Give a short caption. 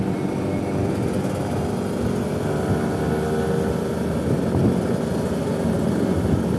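Kawasaki Ninja 150 RR two-stroke single-cylinder engine running at road speed, its pitch climbing and dropping again and again as the rider opens the throttle and shifts gears, over a steady rush of wind and road noise.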